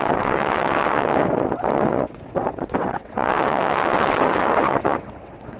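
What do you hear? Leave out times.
Strong storm wind buffeting a helmet-mounted camera's microphone on a downhill mountain-bike ride.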